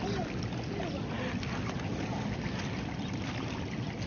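Steady rushing of fast-flowing floodwater, an even wash of noise with a low rumble underneath.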